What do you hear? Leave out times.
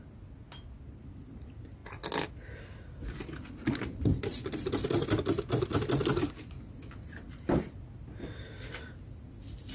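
Toothbrush scrubbing the small parts of a motorcycle handlebar switch.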